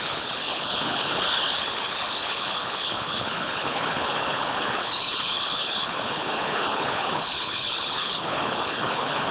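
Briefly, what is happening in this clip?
Angle grinder with a cut-off disc cutting perforated sheet metal from a washing-machine spin drum.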